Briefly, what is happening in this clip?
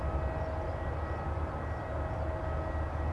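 Airbus A320-200 airliner on final approach.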